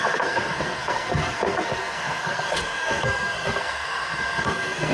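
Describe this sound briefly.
Small scattered clicks and taps of a hand working a new blower motor resistor and its wire connectors into place in the engine bay, over a faint steady hum.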